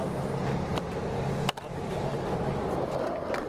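Skateboard wheels rolling on concrete, a steady low rumble, with a few light clicks and one sharp click a little under one and a half seconds in.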